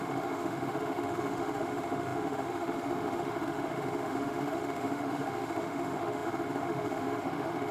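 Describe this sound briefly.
Cine film projector running with a steady mechanical whirr, the only sound on a silent home movie as it was transferred.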